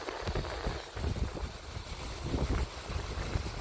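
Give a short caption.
Wind buffeting the microphone in irregular gusts over a steady rushing hiss.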